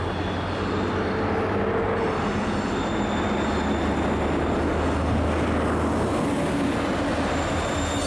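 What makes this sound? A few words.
diesel locomotive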